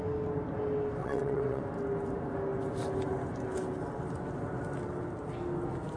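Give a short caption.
A steady machine hum whose clear tone slowly sinks in pitch, over a continuous low rumble, with scattered light clicks and scuffs.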